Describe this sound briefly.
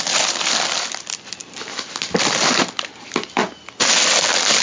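Plastic bags and bubble wrap crinkling as hands pull parts out of a cardboard shipping box, in irregular bursts.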